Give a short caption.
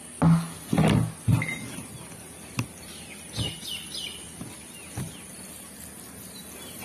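Several knocks and bumps from the plastic water tank and its PVC pipe being handled.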